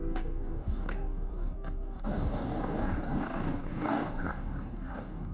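Skateboard wheels rolling on rough asphalt with a steady low rumble, and a few sharp clacks of the board in the first two seconds. From about two seconds in, the rolling sounds rougher and fuller.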